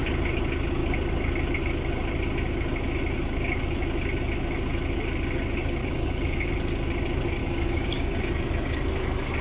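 Car engine idling, a steady low rumble that holds even throughout.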